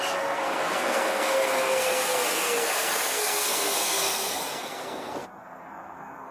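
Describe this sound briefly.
Bombardier CRJ-200's twin rear-mounted GE CF34 turbofans passing low overhead on approach.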